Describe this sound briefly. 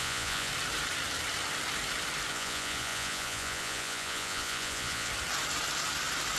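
Heavy rain pouring down, a loud, even hiss that changes tone abruptly a few times.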